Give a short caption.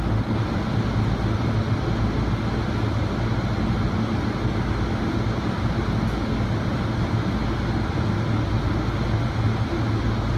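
Steady cabin noise of a jet airliner in flight during its descent to land: engine drone and rushing airflow at a constant level.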